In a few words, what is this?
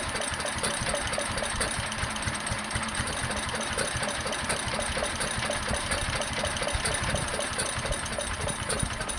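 stationary engine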